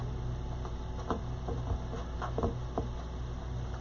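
Hands working a pipe cleaner through a punched hole in a metal craft sign, making a few light, scattered ticks and small handling rustles over a low steady hum.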